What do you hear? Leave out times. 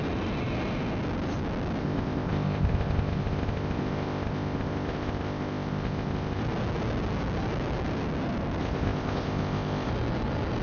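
Steady, loud wind noise buffeting the microphone of a camera mounted on a hang glider's wing in flight, heaviest in a low rumble.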